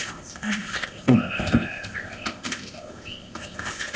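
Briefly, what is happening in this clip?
Tabletop handling sounds.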